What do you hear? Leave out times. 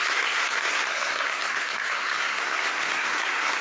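Congregation applauding.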